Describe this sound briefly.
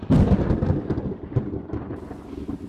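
Close lightning strikes: sharp thunder cracks and long rolling rumble over rain. The sound starts suddenly after a short silence.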